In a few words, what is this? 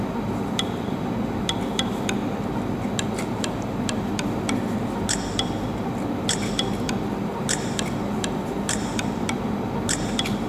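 knife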